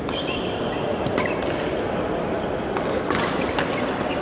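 Badminton rally in a sports hall: a few sharp racket strikes on the shuttlecock, the loudest about three seconds in, over faint hall background noise.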